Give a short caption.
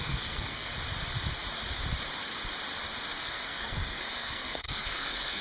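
Steady rush of water falling down the rock walls of a canyon.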